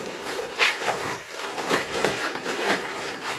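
Latex modelling balloons squeaking and rubbing against each other as they are twisted and wrapped together by hand: a run of short, irregular squeaks, the loudest about half a second in.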